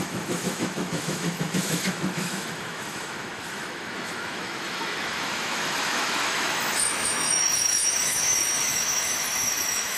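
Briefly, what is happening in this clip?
Steam-hauled special train behind class 50 locomotive 50 622 running.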